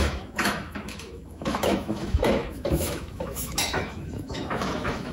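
Scattered light clicks and taps at an uneven pace: a Pomeranian's claws and paws on a wooden floor.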